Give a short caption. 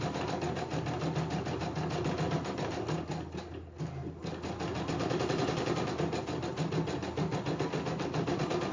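CNY E900 computerised embroidery machine stitching a design.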